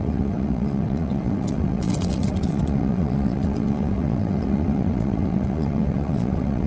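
Steady hum and rush of a running car heard inside the cabin, with a constant low drone. A few faint clicks come about one and a half to two and a half seconds in.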